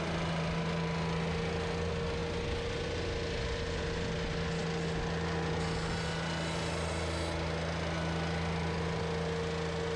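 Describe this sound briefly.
Ventrac compact tractor's engine running at a steady speed while the tractor pushes snow with its front blade.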